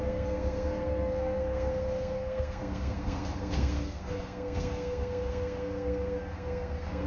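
Interior of a Zhong Tong LCK6126EVG city bus driving: low road rumble under a steady hum of several tones that shift in pitch a few times as the bus changes speed.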